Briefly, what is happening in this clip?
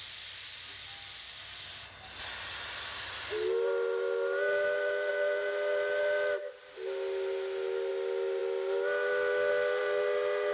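East Broad Top No. 16, a narrow-gauge 2-8-2 steam locomotive, venting steam with a loud hiss from its open cylinder cocks.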